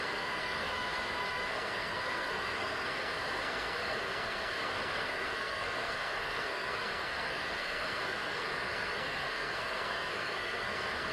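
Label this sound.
radio static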